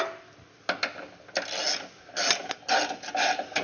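Ratchet wrench clicking in several short, uneven bursts as a flange nut is run down onto a trailer hitch carriage bolt.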